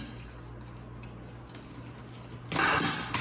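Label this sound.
cutlery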